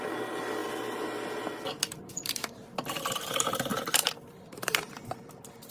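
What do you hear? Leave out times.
Kitchen cleaning sounds.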